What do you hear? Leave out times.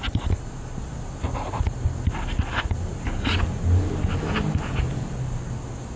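Scattered light clicks, taps and short scratches of handwriting on a computer as digits are written out, over a steady low hum.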